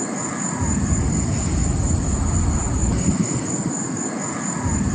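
Insects chirping, likely crickets, in a high, steady, evenly pulsing trill, over a low rumble of wind.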